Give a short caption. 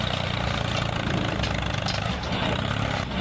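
Tractor engine running steadily with a low, even note.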